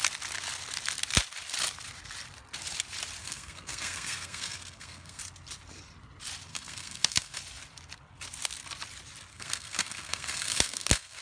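Dry corn leaves and stalks rustling and crackling as they are pushed through and handled, with many small sharp cracks. Two louder snaps stand out, one about a second in and one near the end.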